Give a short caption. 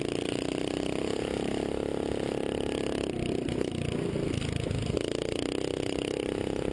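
A small mini-bike engine racing at full throttle, its pitch climbing under acceleration and dropping briefly several times as the throttle is eased off. Wind rushes over the helmet-mounted microphone throughout.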